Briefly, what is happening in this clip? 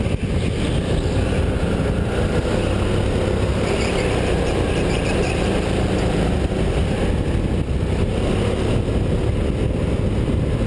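Racing go-kart heard from on board, running hard around an indoor track, its motor note rising on the straights and dropping into the corners, lap after lap.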